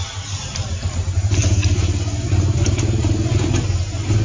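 An engine running steadily, heard as a continuous low hum, with a few faint scattered clicks over it.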